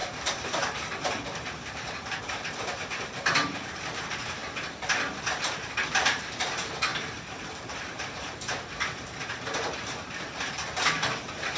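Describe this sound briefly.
Rain and sleet falling on a tin roof: a steady hiss with irregular sharp ticks on the metal, a few louder ones standing out here and there.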